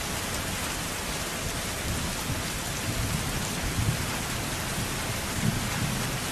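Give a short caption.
Steady rain falling.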